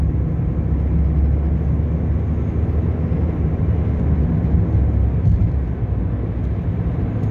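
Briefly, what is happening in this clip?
Steady low rumble of a car being driven, heard from inside: engine and road noise.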